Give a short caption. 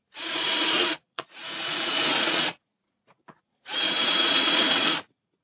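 Cordless drill with a 5 mm shelf-pin bit boring a row of shallow shelf-pin holes through a drilling jig into a wooden panel. It makes four short runs, each with a whine and each stopping abruptly.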